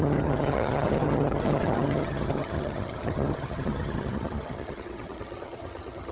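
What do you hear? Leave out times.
Wind buffeting the microphone of a camera on a moving motorcycle, a dense low rumble.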